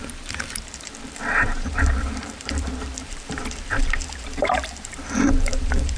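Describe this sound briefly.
Water moving against an action camera mounted on a speargun, as the diver swims underwater and at the surface. Repeated low surges and rushing come from the water.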